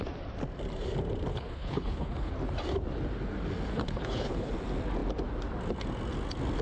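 Steady wind rush over the microphone of a moving bicycle, with road rumble and a few faint clicks.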